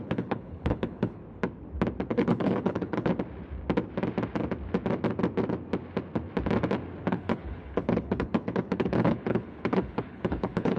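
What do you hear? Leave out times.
Fireworks display.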